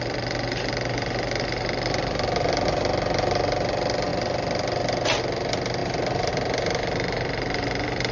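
A small machine running with a fast, even clatter over a steady hum, with one sharp click about five seconds in.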